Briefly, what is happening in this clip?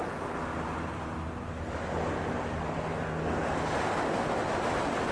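Small waves breaking and washing up a sand beach.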